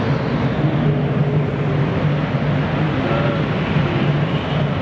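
Steady rumble and rushing noise of a ship under way at sea, with a constant low drone beneath the noise.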